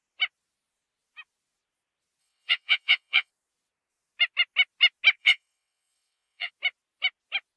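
White-backed stilt calling: short, sharp notes, two single calls first, then quick runs of four, six and four.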